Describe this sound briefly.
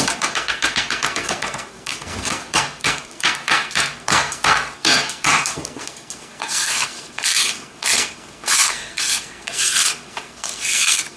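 A plastic card scraping crushed potato chip crumbs across a wooden tabletop, in quick runs of short back-and-forth strokes with brief pauses between runs.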